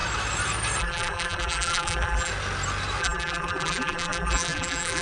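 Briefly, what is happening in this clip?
Diesel tractor engines running steadily under load while ploughing, chiefly a Fiat 605 C crawler tractor working close by, with other crawler and wheeled tractors behind it.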